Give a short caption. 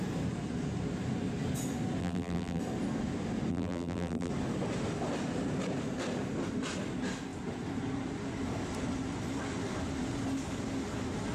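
Running noise of a train hauled by a MÁV M43 diesel-hydraulic locomotive, heard through an open window.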